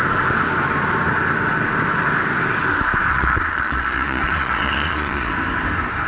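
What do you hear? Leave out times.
Model train running along its track, picked up by a camera riding on the train: a steady motor whine over the rumble of wheels on rail.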